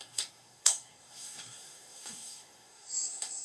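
Light clicks and knocks of a bass guitar being handled and turned over, the sharpest about half a second in, with a brief high ringing near the end, over a steady low hum.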